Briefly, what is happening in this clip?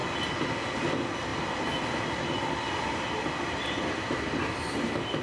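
Electric local train running at speed, heard from inside the car just behind the driver's cab: a steady rumble of steel wheels on the rails, with a few faint clicks from the track.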